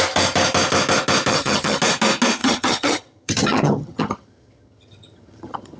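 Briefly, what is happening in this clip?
Air impact wrench hammering the crankcase cover bolts loose in several short bursts of rapid rattling.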